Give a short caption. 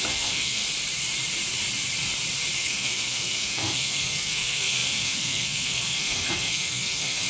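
Kitchen tap running steadily into a stainless-steel sink, a constant hiss, with a few faint short scrapes and knocks.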